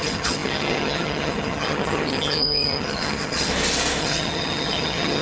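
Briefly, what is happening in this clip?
Cabin sound of a 1990 Gillig Phantom transit bus with a Cummins L-10 diesel engine and Voith D863.3 automatic transmission under way, a steady low drone with road and body rattle.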